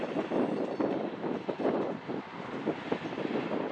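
Freight train cars (tank cars and covered hoppers) rolling past: steel wheels running on the rails with a steady rumble and irregular clacks over the joints.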